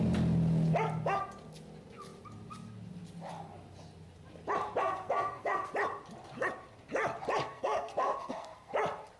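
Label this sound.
dog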